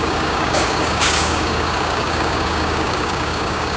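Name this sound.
street noise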